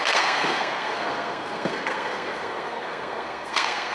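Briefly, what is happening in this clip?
Live ice hockey play: a steady hiss of skates on ice and rink noise.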